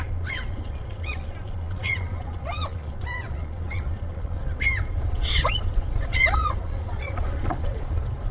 Fisksätra marina - Le oiseaux du ponton
Stockholms län, Svealand, Sverige, 5 May, ~17:00